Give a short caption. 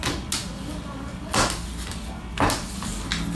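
Tarot cards handled and set down on a wooden table: a few sharp, separate taps and slaps.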